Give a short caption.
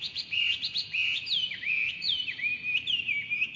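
Caged poksay laughingthrush singing: long runs of rapid, repeated downward-sweeping whistled notes, broken by short pauses.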